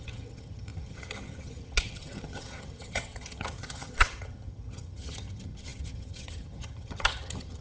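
Cardboard and paper packaging of a prepaid SIM card being handled and torn open by hand: crinkling and rustling broken by a few sharp snaps, the loudest near the middle and near the end.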